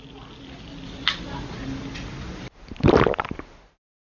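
A can of sparkling drink being handled: a faint click about a second in, then a short, louder crackling burst about three seconds in, after which the sound cuts off abruptly.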